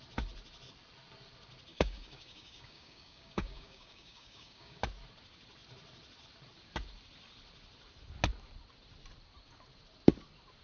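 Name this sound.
hoe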